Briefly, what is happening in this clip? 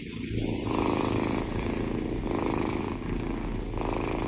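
Black-and-white kitten purring steadily as it is stroked.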